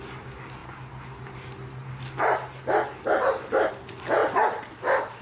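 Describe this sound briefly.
Rottweilers barking in quick repeated series.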